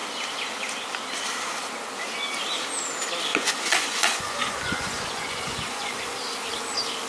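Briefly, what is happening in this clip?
Insects buzzing outdoors.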